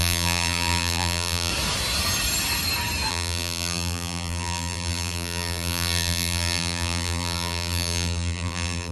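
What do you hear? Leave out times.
A moving train's steel wheels squealing against the rails, several high wavering tones held over a steady low rumble.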